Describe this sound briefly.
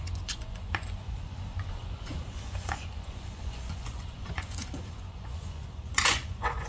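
Scattered light metallic clicks and taps of small repair tools taking out tiny screws from an iPad Pro's frame.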